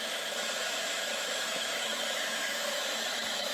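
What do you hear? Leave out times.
Milling machine running.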